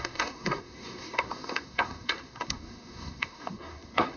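Small plastic toy figures tapped and hopped by hand on a wooden floor and against a wooden panel: irregular light clicks, with two louder knocks near the end.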